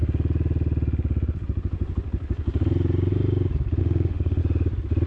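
Dirt bike engine running as the bike is ridden slowly, with a steady pulsing note. The throttle opens and closes: the engine grows louder about two and a half seconds in, then eases off again.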